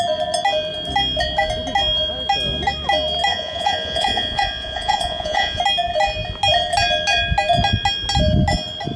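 Cowbells on grazing cattle clanking and ringing irregularly, about three strikes a second, with more than one bell at slightly different pitches.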